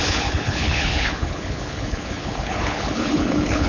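Pot of chicken soup bubbling at a rolling boil, with a ladle stirring in it; a louder hiss in the first second or so, over a low rumble and a faint steady hum.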